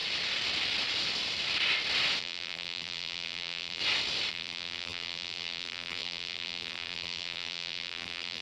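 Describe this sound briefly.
Oxy-acetylene welding torch flame hissing steadily, with irregular crackles and brief surges as the flame melts the steel weld puddle and filler rod.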